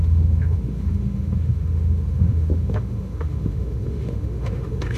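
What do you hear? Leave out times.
Steady low hum of the small electric air pump that feeds the Smoke Daddy cold-smoke generator, with scattered light clicks and taps.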